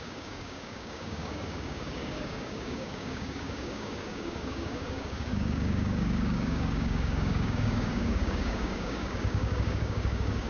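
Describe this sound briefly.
Floodwater rushing across a street in heavy rain: a steady wash of water noise.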